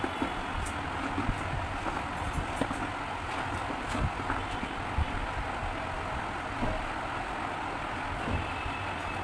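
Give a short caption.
Steady background noise with scattered light clicks and taps as wooden spring clothespins are handled and pulled apart.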